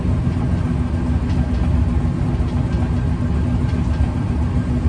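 Access vibration plate running: a steady motor hum with one constant tone over a low rumble as the platform shakes.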